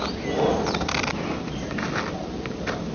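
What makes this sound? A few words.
dip pen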